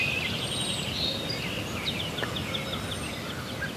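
Outdoor ambience of birds singing, with rapid trills of short high chirps over a steady background hiss, getting gradually quieter.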